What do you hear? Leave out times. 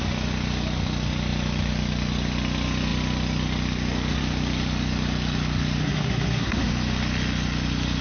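Six-rotor agricultural spraying drone with a 20-litre tank flying low while spraying, its rotors making a steady hum of several low tones.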